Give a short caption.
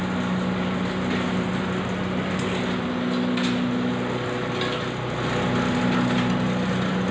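Industrial zinc and aluminium grinding machine (pulverizer) running: a loud, steady mechanical drone with a low hum over dense noise and faint scattered ticks.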